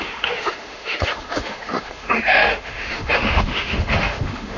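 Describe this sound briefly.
Footsteps over stony, grassy ground, with many irregular clicks and crunches, and wind buffeting the microphone.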